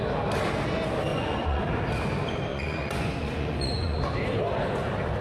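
Badminton rackets striking a shuttlecock, several sharp smacks a second or more apart, with short high squeaks of shoes on the court floor and players' voices, echoing in a large sports hall.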